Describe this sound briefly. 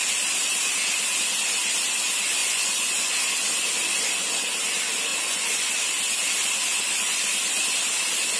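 Large band saw running and cutting a wooden cricket-bat blank as it is fed through the blade: a loud, even, unbroken noise.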